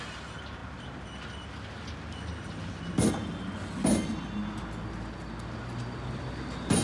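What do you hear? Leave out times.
Berlin S-Bahn class 485 electric train pulling out and gathering speed. Its wheels knock over the rail joints in pairs of sharp clacks that come faster and faster.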